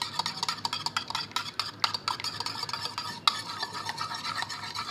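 Wire balloon whisk beating two raw eggs in a mixing bowl: quick, uneven clicking and tapping of the wires against the bowl, going on without a break.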